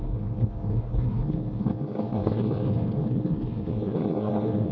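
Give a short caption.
Skateboard wheels rumbling steadily over concrete, picked up close to the board.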